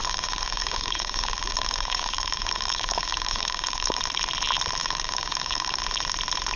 Suvernai, Lithuania, underwater
Underwater activity. Over water kids are heard as well:)